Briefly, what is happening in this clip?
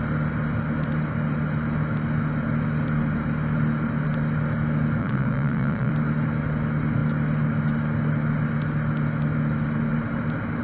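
Cessna 152's four-cylinder Lycoming O-235 engine and propeller running at a steady cruise setting, heard as a constant drone inside the cabin.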